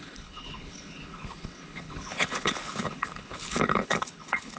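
A hand squeezing and kneading soft mashed boiled potato: a run of short wet squishes and sticky clicks starting about halfway through, loudest a little before the end.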